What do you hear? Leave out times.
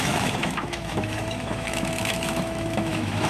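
Wooden framing of a house cracking, splintering and being crushed in demolition, over the steady running of a heavy machine's engine whose pitch steps up and down.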